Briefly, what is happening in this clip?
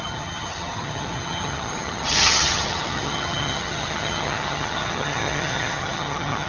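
Diesel fire truck backing into its station bay.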